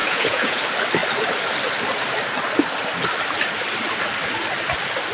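Shallow stream running over rocks, a steady rushing of water, with a few faint knocks scattered through it.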